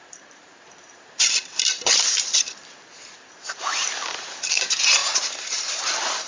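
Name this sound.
styrofoam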